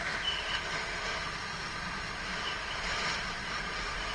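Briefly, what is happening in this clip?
Mountain bike rolling downhill on asphalt: a steady rush of wind and tyre noise.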